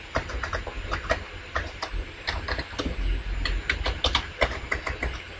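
Typing on a computer keyboard: a faint, irregular run of key taps.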